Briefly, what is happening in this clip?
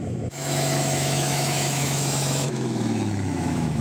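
Heavy 6x6 truck engine running steadily.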